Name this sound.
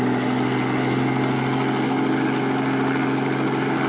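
helicopter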